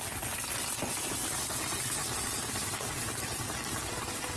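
Pot of water boiling hard on an electric stove with pitha dumplings in it, a steady rumbling hiss of bubbling and steam. There is a light knock about a second in and another at three seconds.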